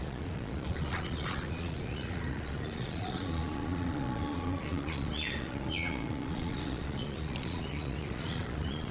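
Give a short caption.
High chirping trills from the small animals at a feeding spot, Indian palm squirrels and babblers: short runs of quick, evenly spaced notes repeated in bursts.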